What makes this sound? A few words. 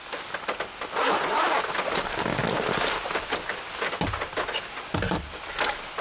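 rain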